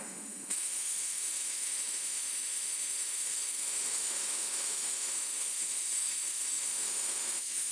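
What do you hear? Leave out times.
CNC engraving and milling machine with an automatic tool changer: a few sharp clicks and clunks as it swaps tools at the rack.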